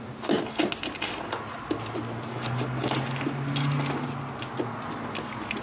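A few light clicks and taps of small metal tools being pressed into a metal Altoids tin, with a low steady hum for a couple of seconds in the middle.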